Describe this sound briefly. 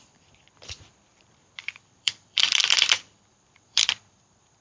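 Metallic clicks and clatter of a Staccato P 2011 pistol being worked by hand as a primed empty case is loaded into its chamber. There are a few light single clicks.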